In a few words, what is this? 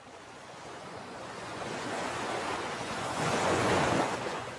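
whoosh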